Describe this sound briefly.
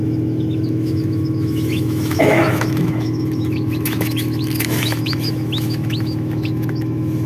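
Newly hatched Kadaknath chicks peeping continuously, many short high chirps that each fall in pitch, over a steady low hum.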